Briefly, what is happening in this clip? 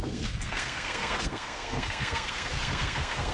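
Wind buffeting the microphone of a camera on a mountain bike descending a dirt trail at speed, with tyres rolling over dirt and leaves and the bike rattling over bumps.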